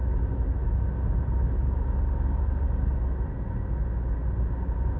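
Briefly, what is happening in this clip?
Car driving steadily: a continuous deep rumble of engine and tyre road noise, with a faint steady whine above it.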